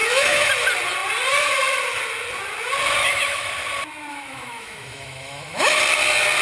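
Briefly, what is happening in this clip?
McLaren Formula One car's engine revving hard, its pitch swinging up and down over and over as the car spins around the circle.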